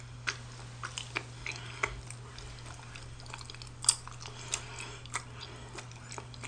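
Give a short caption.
Close-up chewing of chewy ramie-leaf rice cake (mosi-tteok), full of wet mouth clicks and smacks.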